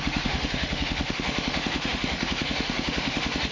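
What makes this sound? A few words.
circular saw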